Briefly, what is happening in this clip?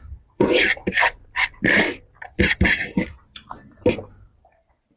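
Close-up mouth sounds of a person eating rice and deep-fried fish by hand.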